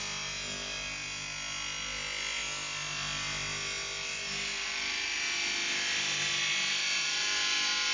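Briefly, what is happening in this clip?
Spiral duct forming machine running loud and steady as it rolls galvanized steel strip into a round spiral duct.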